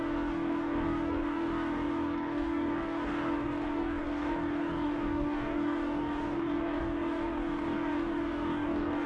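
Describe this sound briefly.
Benzer Yankee 50cc moped's 139FMB single-cylinder four-stroke engine running at a steady cruise, holding one unchanging drone. A rushing noise of wind and road lies under it.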